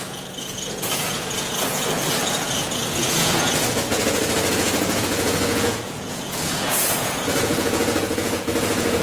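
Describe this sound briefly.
Wire-rack factory machinery running.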